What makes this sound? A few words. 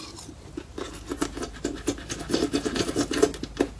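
toothbrush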